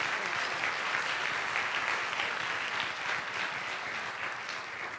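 Audience applauding: many hands clapping in a steady, dense patter that eases slightly near the end.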